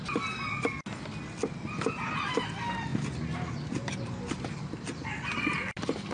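Chickens clucking and calling in short bursts a few times, over sharp irregular knocks of a knife striking a wooden chopping board.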